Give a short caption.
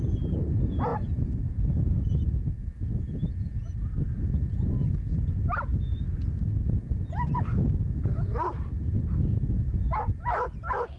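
Dogs yelping and whining in short, pitched calls: one.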